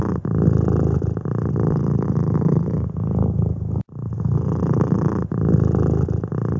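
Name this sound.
cat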